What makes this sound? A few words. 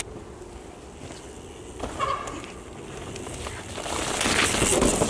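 bike tyres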